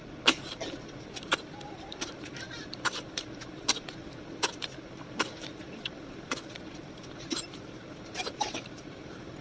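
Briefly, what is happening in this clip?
Close-up eating sounds.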